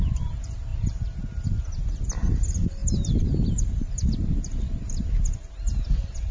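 Wind buffeting the microphone in uneven gusts, with small birds chirping now and then in the background.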